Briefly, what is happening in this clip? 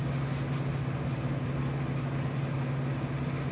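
A steady low mechanical hum with overtones, unchanging throughout, with faint scattered ticks over it.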